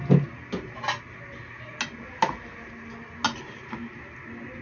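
A cooking utensil clinking against a pot while a chicken asado stew is stirred: about seven sharp, irregular knocks.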